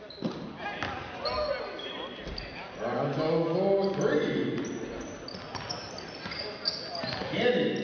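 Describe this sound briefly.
Basketball game in a gym: the ball bouncing on the hardwood court with short sharp knocks, amid loud shouting voices of players and spectators that echo in the hall.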